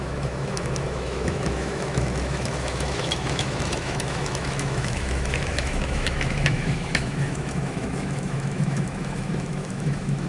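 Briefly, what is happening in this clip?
TT-scale (1:120) model trains running on the track: a steady clatter of small wheels with many little clicks, over a steady low hum.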